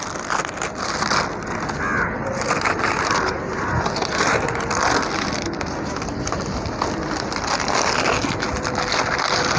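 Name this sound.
shade net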